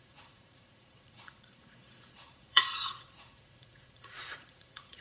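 Spoon and fork scraping and clinking against a plate while scooping rice, with one sharp clink near the middle and a few small ticks, and quiet chewing.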